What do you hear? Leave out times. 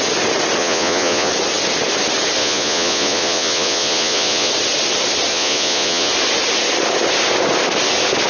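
Wind rushing over the microphone of a camera on a motorcycle at riding speed: a loud, steady rush that swells a little in a few stretches.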